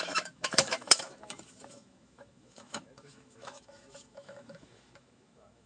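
Aluminium camping cook pot and lid being handled and knocked together: a clatter in the first second with two sharp clinks, then lighter scattered taps that die away about five seconds in.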